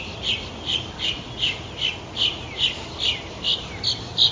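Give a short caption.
Songbirds singing.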